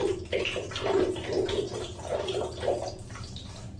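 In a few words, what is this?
water drip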